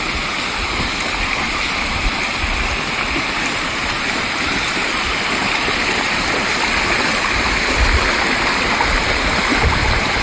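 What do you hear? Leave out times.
Shallow forest stream babbling steadily over stones and small riffles.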